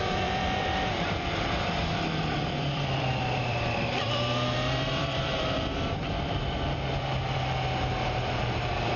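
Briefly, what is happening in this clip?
Yamaha FZ6 Fazer's 600 cc inline-four engine heard onboard at race pace, its revs rising and falling again and again as the rider accelerates, shifts gear and brakes for corners. A steady rush of wind noise runs underneath.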